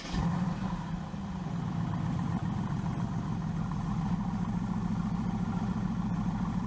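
Mercedes-AMG GT S's 4.0-litre twin-turbo V8 starting up: a brief crank, then it catches with a loud flare of revs about half a second in and settles into a steady idle.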